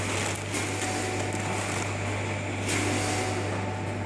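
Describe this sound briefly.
Bean packing machinery with a 14-head multihead weigher running: a steady low hum under a constant noisy clatter of frequent knocks and rattles.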